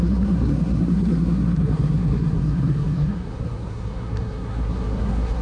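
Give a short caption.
1998 Peterbilt 379's diesel engine running as the truck drives along, heard from inside the cab.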